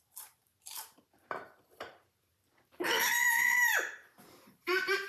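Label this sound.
popcorn chewing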